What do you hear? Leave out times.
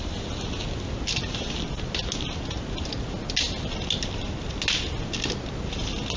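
Hand trigger spray bottle squirting, a string of short, sharp squirts at irregular intervals.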